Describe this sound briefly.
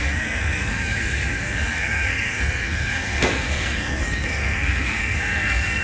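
Brio Axis T-blade hair trimmer running with a steady buzz while it trims the hair around the ears and neckline. A few faint clicks come through over the buzz.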